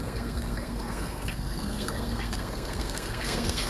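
Water trickling and lapping against the hull of a small boat under way, with a faint steady low hum.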